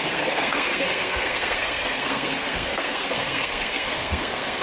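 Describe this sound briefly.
Shallow rocky stream babbling and trickling over stones, slowly growing quieter.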